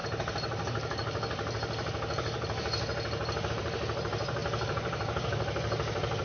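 Small engine idling steadily with a rapid, even chug.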